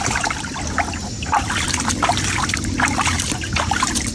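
Water splashing and trickling in a shallow tub as small dogs wade in it and a hand scoops water over them: a string of short, irregular splashes and drips.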